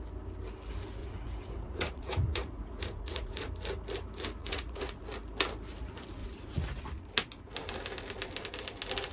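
A knife blade cutting and scoring a foil-faced sound-deadening mat on a van floor, making a crackling run of sharp clicks that starts about one and a half seconds in and becomes a fast, dense crackle near the end.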